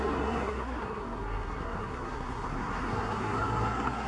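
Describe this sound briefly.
Radio-controlled model dump trucks running, a steady engine-like drone while one tips its bed to dump sand.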